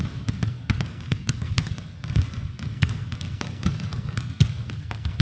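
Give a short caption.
Basketballs dribbled hard and fast on a hardwood gym floor.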